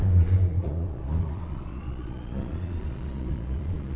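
A 1982 Schindler R-Series traction elevator car starting to travel: a steady low hum from the machine, with a faint whine rising in pitch over the first couple of seconds as the car accelerates, heard from inside the car.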